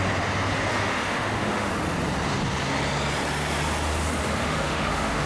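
Steady road traffic noise with a low engine hum underneath, cutting off abruptly near the end.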